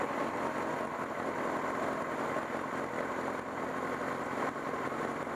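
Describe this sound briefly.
Honda engine of a Kalì Kart racing car idling steadily while stationary.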